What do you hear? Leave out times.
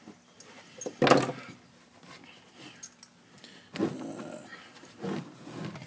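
Metal hand tools being handled on a workbench: a few clinks and knocks.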